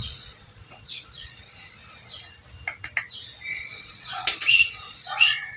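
Small birds chirping in short, repeated high calls, loudest about four to five seconds in. A few quick clicks come about two and a half seconds in.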